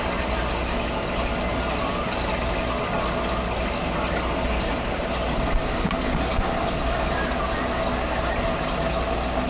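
Fish tank water trickling and bubbling steadily under a faint steady hum, with a few small sharp clicks about six seconds in.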